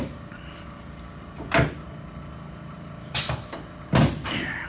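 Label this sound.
chiropractic adjustment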